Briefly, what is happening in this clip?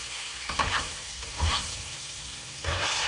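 Sliced potatoes, onions and green peppers sizzling on the steel cooktop of a 30-inch Blackstone griddle, with a metal spatula scraping and flipping them across the steel again and again.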